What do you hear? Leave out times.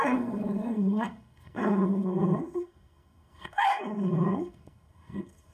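Cocker spaniel giving a long run of drawn-out, wavering moans and grumbles, broken by a few short sharp barks. It is the dog's demand to be taken out for a walk.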